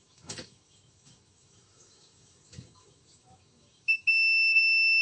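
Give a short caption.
Multimeter continuity buzzer beeping: a short blip.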